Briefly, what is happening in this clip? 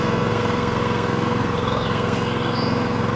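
Pile driver's engine running steadily at a constant speed, with no hammer blows. Birds chirp briefly a few times.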